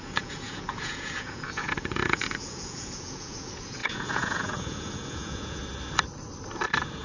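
Camera handling: scattered sharp clicks and rustling scrapes close to the microphone over a faint hiss, with the busiest scraping about one and a half to two and a half seconds in. No hawk call is heard.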